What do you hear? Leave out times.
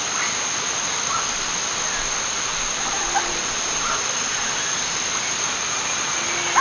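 Rainforest stream ambience: a steady rush of flowing water under a constant high-pitched whine.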